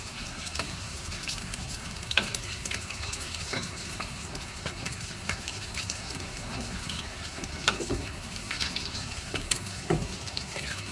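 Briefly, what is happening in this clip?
Pot of taro leaves in coconut milk simmering while it is stirred with a plastic slotted spoon. The spoon scrapes and knocks against the pot.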